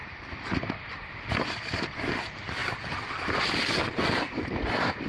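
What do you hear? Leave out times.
Rustling and crinkling of a waterproof roll-top pannier bag being handled and fitted to a motorcycle's rear rack, with sharp clicks and knocks among the rustling.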